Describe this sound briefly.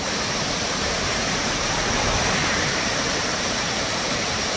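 Rushing water of the Blâme stream's cascade and rapids: a steady wash of white water.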